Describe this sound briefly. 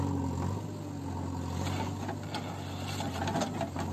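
Diesel engine of a JCB 3DX backhoe loader running as its backhoe digs out palm stumps.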